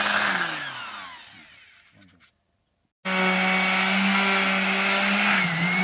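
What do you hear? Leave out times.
Electric finishing sander running on a louvered wooden cabinet door, a steady motor hum.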